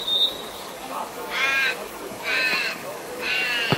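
A referee's whistle gives one short, steady blast, then a crow caws three times, about a second apart, each call drawn out.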